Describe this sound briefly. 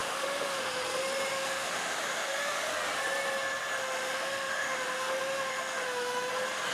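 Handheld electric power tool running with a steady high whine.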